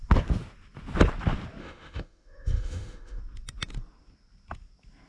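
Handling noise from a phone camera being set up by hand: irregular rubbing and rumbling bursts, with a couple of sharp clicks near the end.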